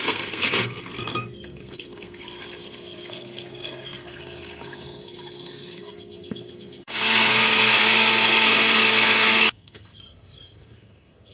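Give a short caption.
A few clinks of kitchenware.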